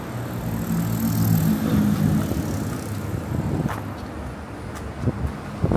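A motor vehicle passing close by, its low engine hum swelling and fading over about three seconds, followed by a few short low thumps near the end.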